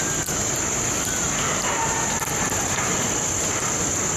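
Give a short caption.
Night-time ambience: a steady high-pitched insect drone over a low noise bed.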